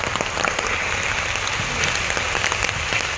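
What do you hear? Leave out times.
Steady rain falling.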